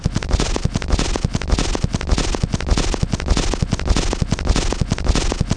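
Suspended sheet of plastic drawing paper crackling and popping as it flexes and is handled, picked up by contact microphones and amplified: a dense, irregular run of sharp crackles.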